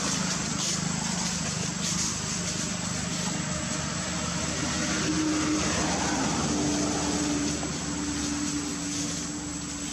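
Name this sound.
engine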